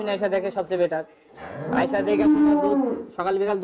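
A Friesian cow in the shed mooing once, a single long call of nearly two seconds that starts about one and a half seconds in and holds a steady pitch before falling away.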